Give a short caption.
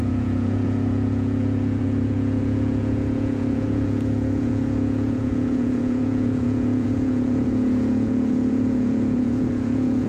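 Motorboat engine running under way at steady revs.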